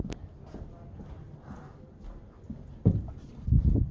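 Footsteps and knocks from a phone held in the hand while walking, with two heavy thumps near the end.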